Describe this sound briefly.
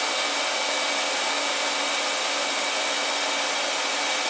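Steady blower-like whoosh with a few faint steady tones running through it, unchanged whether or not the TIG arc is lit.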